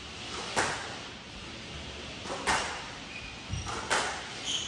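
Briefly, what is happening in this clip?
Squash rally.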